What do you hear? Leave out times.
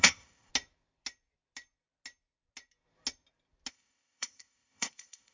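Hammer striking a steel drift driven through the hot eye of a forged axe head on the anvil.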